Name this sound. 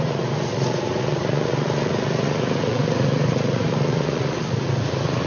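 engine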